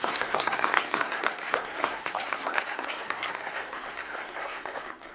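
Audience applauding: many hands clapping together, easing off near the end.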